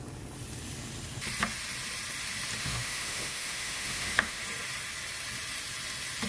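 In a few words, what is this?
frying pan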